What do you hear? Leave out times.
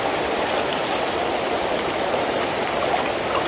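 River water rushing steadily past, an even wash of flow noise.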